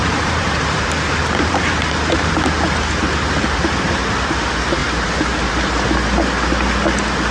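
Water poured from a plastic bottle into a wok of thick chicken curry, splashing into the sauce over a steady hiss, with a few light clicks about one and a half to two and a half seconds in.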